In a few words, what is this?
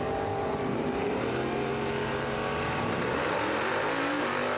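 race car engine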